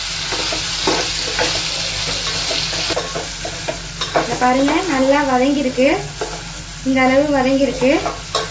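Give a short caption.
A metal spoon stirring onions and green chillies frying in an aluminium pot, with frequent clicks of the spoon against the pot over a steady sizzle.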